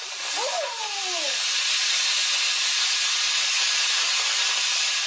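Lit firework hissing steadily as it burns and sprays sparks.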